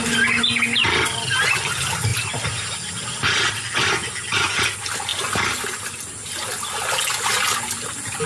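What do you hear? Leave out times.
Jaguar wading through a shallow river, water sloshing and splashing around its body.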